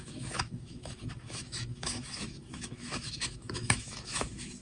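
Glossy trading cards sliding against one another as a stack is flipped through by hand: faint, irregular scuffs and light clicks of card edges.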